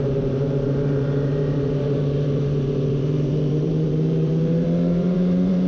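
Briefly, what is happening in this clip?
Motorcycle engine under way, heard from the bike itself.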